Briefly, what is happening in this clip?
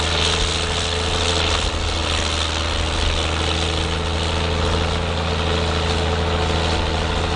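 Ford TW25's turbocharged six-cylinder diesel engine running steadily under heavy load, pulling a Flatlift subsoiler through the ground.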